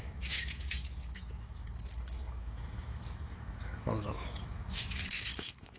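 A bunch of keys jangling in two short bursts, about half a second in and again about five seconds in, over a low steady rumble.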